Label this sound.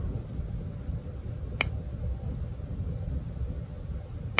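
room tone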